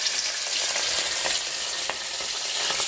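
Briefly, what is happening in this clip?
Fish pieces frying in hot mustard oil in a wok: a loud, steady sizzling hiss of shallow frying, just after the fish went into the oil.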